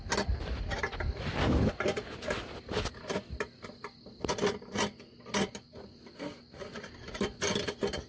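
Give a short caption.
Irregular light clicks and taps of a stiff steel wire being worked through aluminium soda cans and their pull tabs.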